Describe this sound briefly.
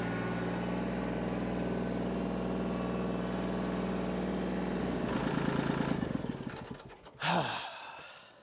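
Kubota L2501 compact tractor's three-cylinder diesel engine running steadily while the tractor drives.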